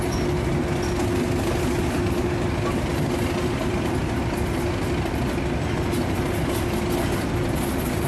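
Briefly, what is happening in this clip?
Class 37 diesel-electric locomotive D6737, its English Electric V12 diesel working hard as it accelerates away from a speed restriction, heard from the train it is hauling.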